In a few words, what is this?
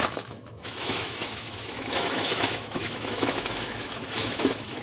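plastic packaging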